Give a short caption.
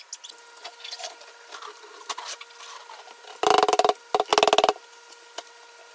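Workshop sounds of tools and parts being handled: scattered clicks and taps and a few short scrapes over a faint steady hum.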